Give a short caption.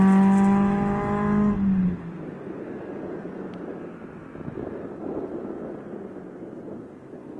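Skoda Favorit's 1.3-litre four-cylinder petrol engine driven hard at racing revs, climbing and falling again and again as it accelerates through the gears and lifts for corners.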